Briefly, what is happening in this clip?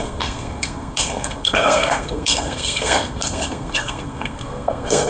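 Close-miked eating sounds: a wooden spoon and chopsticks clicking and scraping against a black bowl.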